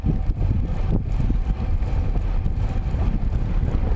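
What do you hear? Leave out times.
Wind rumbling steadily on the microphone of a handlebar-mounted camera on a moving road bike.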